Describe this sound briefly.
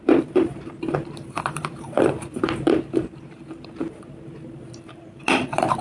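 Close-miked crunching and chewing of crumbly dry clay and soft stone pieces, such as shale, clay pot and slate, in a run of sharp crunches with short pauses.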